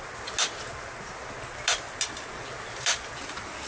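A kitchen knife clicking against an enamel plate while cutting a block of white cheese: three sharp clicks about a second apart, with a fainter one just after the second.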